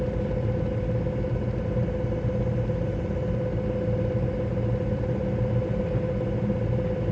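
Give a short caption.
A JCB's diesel engine running steadily, heard from inside its cab, with an even hum over the drone.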